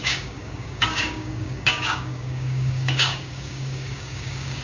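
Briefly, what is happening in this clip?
Metal spatula scraping and clinking against a wok while stir-frying rice noodles.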